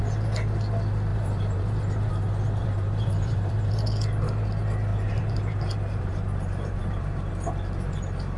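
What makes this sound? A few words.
vehicle engine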